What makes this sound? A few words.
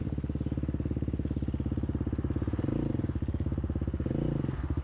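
dirt bike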